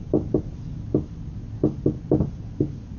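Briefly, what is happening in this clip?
Marker pen writing on a whiteboard.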